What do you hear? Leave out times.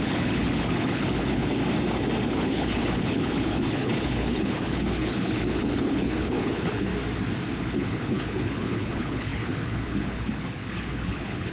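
Two-car diesel railcar set running on the line.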